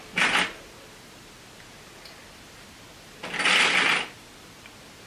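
Two short bursts of clicking and rustling as plastic sewing clips are handled and clipped onto the edge of fabric, one about half a second in and a longer one near four seconds.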